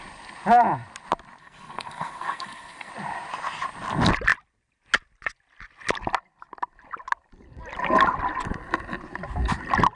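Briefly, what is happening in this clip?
River water sloshing and gurgling around a waterproof camera as it dips in and out of the current, with scattered clicks and knocks against the housing.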